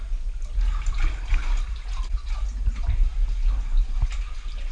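Water splashing and dripping as a diver moves through shallow water at the surface, over a steady low rumble.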